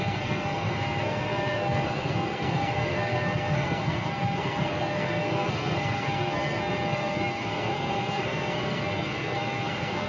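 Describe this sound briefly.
Passenger train rolling slowly past: steady running noise with a constant high whine.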